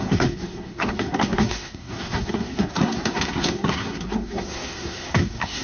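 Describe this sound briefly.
Wiring looms and plastic plug connectors on a boiler's circuit board being handled and pushed into place: scattered sharp clicks and knocks with rustling of the wires.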